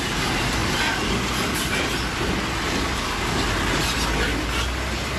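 Mitsubishi Fuso Fighter FN62 truck driving past close by. Its diesel engine runs with a steady low rumble under the noise of tyres and rattling body, with a few knocks as it rolls over the rough railway crossing.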